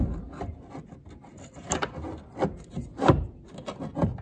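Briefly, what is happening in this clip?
A GM G-body blower motor being twisted and worked loose by hand from the heater case, its never-removed seal breaking: an irregular string of clicks, knocks and scraping rubs.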